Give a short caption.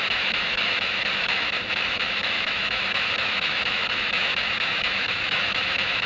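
Spirit box sweeping through radio stations, giving a steady loud hiss of radio static. The uploader presents this as a spirit's reply, 'It's Charles'.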